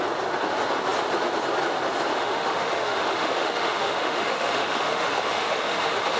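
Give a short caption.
Cave mini-train running steadily along its track: a continuous rumble and rattle of the cars' wheels on the rails, with faint high steady tones over it.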